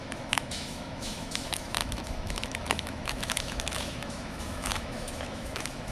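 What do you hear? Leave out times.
Scattered soft clicks and rustles of hands fastening a pink rubber watch strap on a wrist and handling bracelets, over a steady low background hiss.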